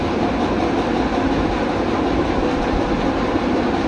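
Steady, even background noise with no distinct events, like a running fan or air conditioner.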